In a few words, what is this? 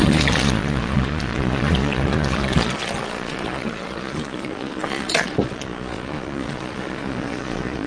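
fish splashing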